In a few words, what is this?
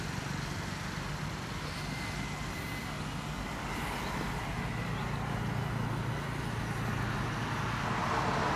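traffic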